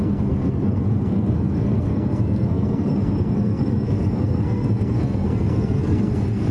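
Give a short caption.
Steady low rumble inside the cabin of a Boeing 787-8 rolling on the ground after landing: engine and airframe noise, even throughout.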